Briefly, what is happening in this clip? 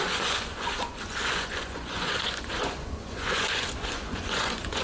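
Gloved hands pressing bundled green onions and mustard greens down into an earthenware crock: irregular rustling, crinkling and crunching of the leafy vegetables and disposable gloves.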